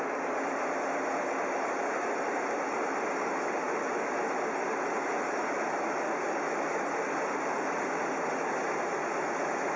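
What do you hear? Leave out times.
Large marine diesel engines running in a ship's engine room: a loud, steady drone with no change in pace.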